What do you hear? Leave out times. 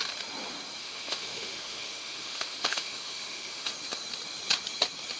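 Welding torch hissing steadily as a steel tube is welded onto a bicycle frame, with short sharp clicks here and there.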